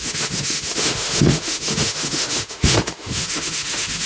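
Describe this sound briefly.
A gloved hand sanding a sheet of MDF by hand, rubbing in quick, even back-and-forth strokes.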